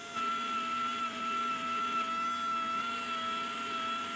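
Jeweller's flex-shaft rotary tool with a small cutting disc running with a steady high whine while cutting a gold chain. It gets louder about half a second in.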